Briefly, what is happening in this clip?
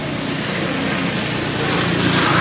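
A motor vehicle passing by.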